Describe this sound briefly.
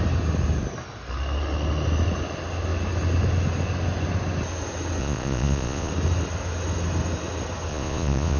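Caterpillar D6R XL bulldozer's diesel engine running under load, with high metallic squeals coming and going.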